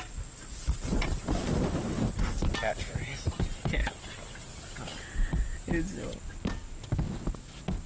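A spade digging into dirt: several sharp strikes of the blade into the ground, about five in all, with softer scraping and scuffing between them.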